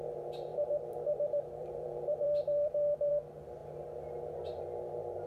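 Morse code (CW) coming from an HF transceiver's speaker on the 17 m band: a keyed beep sending dots and dashes in bursts, a few short ones about half a second in and a run of longer dashes around the middle, over steady narrow-filtered band hiss with a second faint steady tone beneath.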